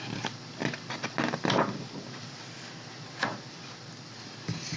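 A few short clicks and taps from handling a hardcover picture book, several close together about a second in and one more a couple of seconds later, with faint rustling near the end.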